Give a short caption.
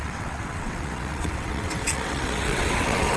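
Scattered sharp metallic clicks and clinks of pliers and hand tools against the metal fittings of the brake booster and master cylinder while a rubber vacuum hose is worked loose.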